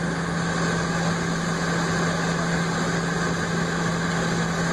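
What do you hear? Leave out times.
Jet airliner's engines idling while it taxis, heard inside the cabin as a steady hum with a strong low tone.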